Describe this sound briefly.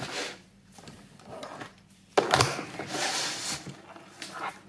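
Irregular knocks, clicks and thuds of objects being handled and set down on a hard surface, with short stretches of scraping or rustling between them.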